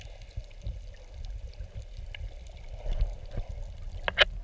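Water sound picked up underwater by the camera: a steady, muffled low rumble of water movement with scattered small clicks, and a few sharper crackles about four seconds in.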